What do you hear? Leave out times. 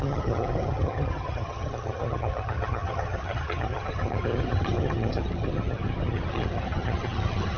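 Heavy diesel engine of earthmoving machinery running steadily with a deep, low rumble.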